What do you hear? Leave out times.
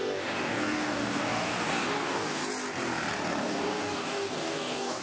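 Stock Eight dirt-track race cars running laps, several engines at once, with pitch rising and falling again and again as cars pass by.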